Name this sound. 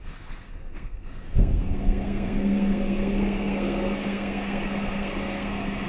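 train inverter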